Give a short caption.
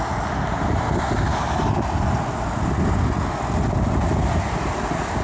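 Road traffic, with cars passing close by, over gusts of wind buffeting the microphone.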